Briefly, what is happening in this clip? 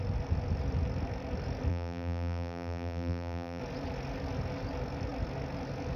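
Traffic and road noise heard from a moving bicycle.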